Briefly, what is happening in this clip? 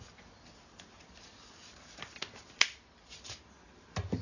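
Desk items being handled and set down by hand.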